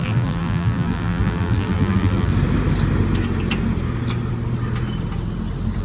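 Jeep Wrangler's engine running at low speed as it drives off, a steady low hum that grows slightly fainter as it moves away.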